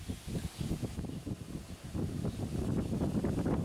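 Wind buffeting the microphone: an uneven low rumble, stronger in the second half.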